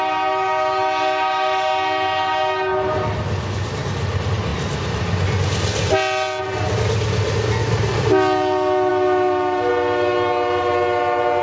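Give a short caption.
Freight train locomotive blowing its multi-chime air horn.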